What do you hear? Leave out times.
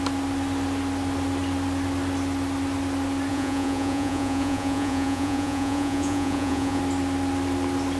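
A steady low hum: one unchanging tone with a fainter higher overtone, holding level throughout.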